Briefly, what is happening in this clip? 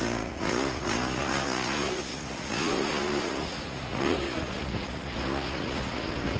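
Dirt bike engine revving hard through the gears while riding a motocross track. The engine pitch repeatedly climbs and drops as the throttle opens and shuts over jumps and into corners.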